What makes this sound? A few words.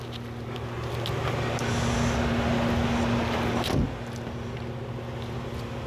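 traffic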